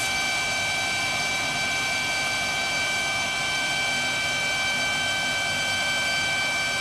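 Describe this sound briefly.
Factory machinery running steadily: a loud, even roar with a high whine over it that starts suddenly and holds without a break.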